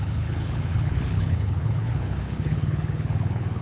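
A motor vehicle engine running close to the microphone: a steady low rumble with street noise around it.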